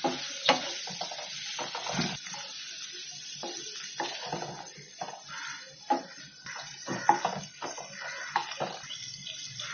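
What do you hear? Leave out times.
Shrimp sizzling in ghee in a nonstick frying pan, a steady hiss, with a wooden spatula scraping and knocking against the pan now and then as they are stirred and turned.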